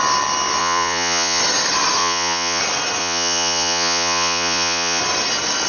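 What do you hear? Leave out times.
Table saw with its blade tilted to 45 degrees, making a long bevel rip cut through a red oak board.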